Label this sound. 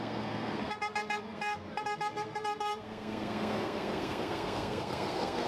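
truck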